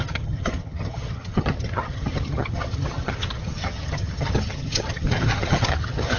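Footsteps scuffing and crunching on rock and loose stones along a mountain path: irregular clicks and scrapes, over a steady low rumble.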